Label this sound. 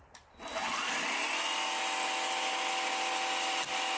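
chainsaw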